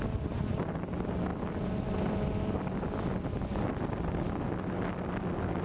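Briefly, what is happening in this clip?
Multirotor drone's electric motors and propellers whining, heard through the onboard camera's microphone with heavy wind noise.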